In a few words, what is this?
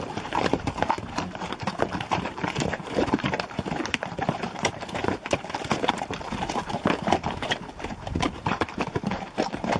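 mule hooves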